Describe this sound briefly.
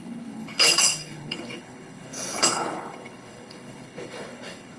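A metal spoon and ceramic bowl clinking.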